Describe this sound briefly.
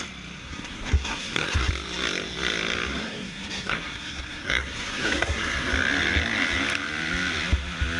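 Motocross bike engine heard from onboard, revving up and dropping back again and again as the rider accelerates and shifts, with other dirt bikes' engines close by.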